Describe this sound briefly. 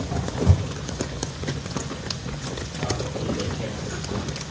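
Empanadas deep-frying in a skillet of hot oil: a steady sizzle scattered with small pops and crackles.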